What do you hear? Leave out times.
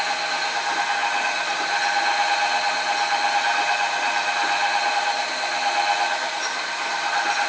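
Drill press motor spinning up and running steadily while a small twist drill bores into metal, throwing off swarf.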